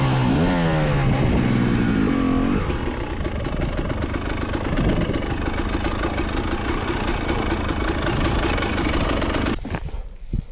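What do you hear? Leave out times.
Two-stroke enduro motorcycle engine running loud on a rough mountain trail. The revs rise and fall again and again as the throttle is worked.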